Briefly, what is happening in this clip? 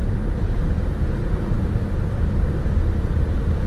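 Steady road noise inside a moving car's cabin at highway speed: an even, low rumble of tyres and engine.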